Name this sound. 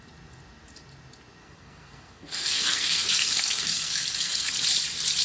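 kitchen tap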